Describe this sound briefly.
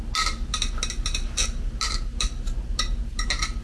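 Serif balisong (butterfly knife) being flipped: a rapid, irregular run of clicks and light clinks as the handles swing around the pivots and knock together, some clinks ringing briefly.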